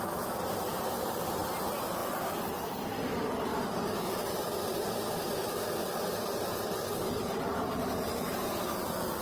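Long-wand propane torch burning continuously at a steady flame, a loud, even rushing noise.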